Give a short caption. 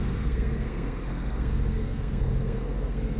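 Sea-Doo Wake Pro 230 personal watercraft engine running steadily at low speed, with a hiss of water rushing past the hull.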